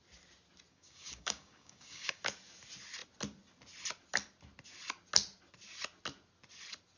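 Pokémon trading cards being flipped through by hand, each card slid off the front of the stack with a short click, about two a second, starting about half a second in.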